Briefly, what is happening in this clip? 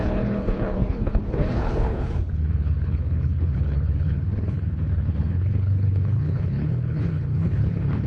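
Off-road vehicle engine running hard over sand, heard from an onboard camera.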